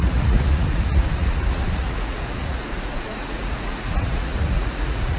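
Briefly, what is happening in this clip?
Steady rush of water pouring over Brooks Falls and through the river rapids.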